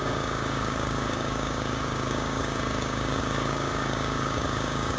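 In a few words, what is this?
lawn mower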